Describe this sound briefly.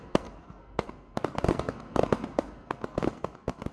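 Fireworks going off: a rapid, irregular run of sharp bangs and crackling pops, some louder than others.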